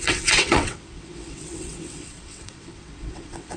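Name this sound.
felting needle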